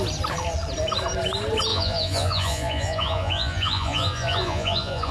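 Birds chirping: many short, quick calls repeating several times a second, over a steady low background rumble.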